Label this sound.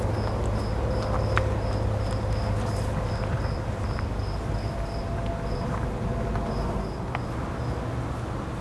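cricket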